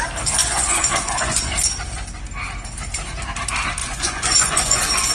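Puppies panting close by, with light clicks and scuffles that grow louder near the end.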